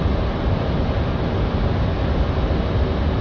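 Steady low rush of cockpit noise on a Boeing 737-800 flight deck: airflow and engine sound, even throughout with no distinct events.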